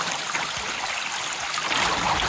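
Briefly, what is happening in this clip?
Water poured from a plastic cooler jug into a shallow river.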